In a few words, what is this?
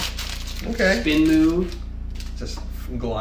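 card pack wrapper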